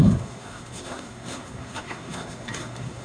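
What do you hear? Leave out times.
Screwdriver driving screws into the cover of a Kirby upright vacuum.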